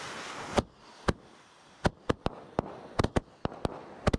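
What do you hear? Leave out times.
Consumer firework cakes fired together.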